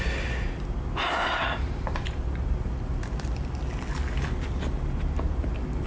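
A sharp breath, then a big bite into a sauce-covered Shack Stack burger (beef patty and fried mushroom patty) and chewing with the mouth. The chewing makes many small, irregular wet clicks and crunches.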